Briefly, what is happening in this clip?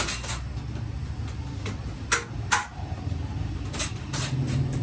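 Rotating bakery oven running: a steady low machine hum from the turning deck's drive and burner, with scattered sharp clicks.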